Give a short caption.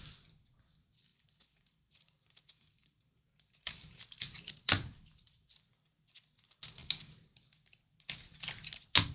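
Baseball cards being handled on a table.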